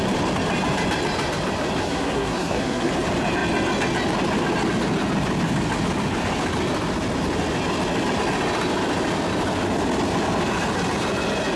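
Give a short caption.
Freight train cars rolling past close by: a steady, loud rumble and clatter of steel wheels on the rails that holds even throughout.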